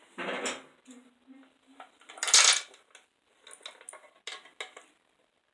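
Loose metal parts and tools clinking and clattering as they are handled and set down. The loudest clatter comes about two and a half seconds in, with a short ringing tone before it and a few lighter clicks after.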